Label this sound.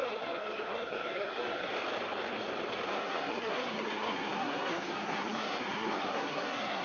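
steam train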